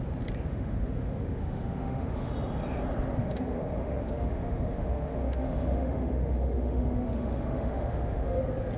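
Steady low outdoor rumble with a few faint clicks scattered through it.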